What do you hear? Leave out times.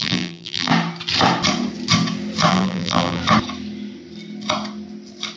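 Chef's knife slicing scallions on a wooden cutting board.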